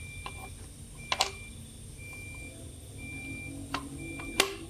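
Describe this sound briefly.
Hands tipping and handling a plastic toy dump truck.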